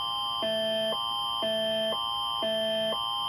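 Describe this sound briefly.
Canadian Alert Ready emergency attention signal playing from a television.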